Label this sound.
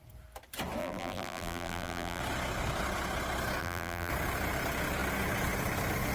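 truck engine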